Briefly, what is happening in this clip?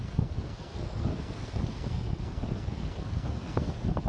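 Wind buffeting the microphone over the rush and splash of water along the hulls of a Hobie Tandem Island sailing trimaran moving at speed, with spray thrown up. The sound is loud and gusty throughout.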